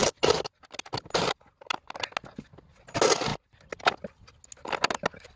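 Irregular scraping and knocking on the car's sheet-metal floor pan, in short bursts of uneven length with gaps between them.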